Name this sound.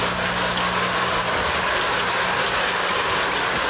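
waterfall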